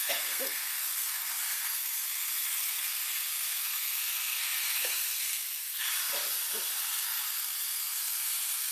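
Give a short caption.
CNC plasma torch cutting 6 mm mild steel plate at 40 amps: a loud, steady hiss of the arc and its air jet.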